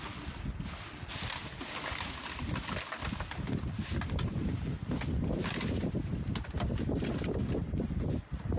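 Plastic bags rustling and drink bottles knocking and clattering together as hands rummage through a dumpster full of bagged bottles, over a steady low rumble.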